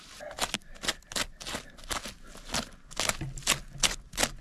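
A hand digging and scraping into damp soil, a run of short, sharp scrapes about three a second, starting about half a second in.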